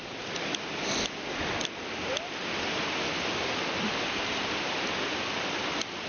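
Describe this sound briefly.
A fast mountain river rushing over rocky rapids.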